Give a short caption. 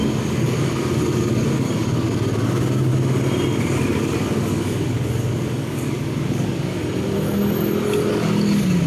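Motor traffic running steadily close by, a motorcycle-like engine drone that shifts in pitch over a continuous low rumble.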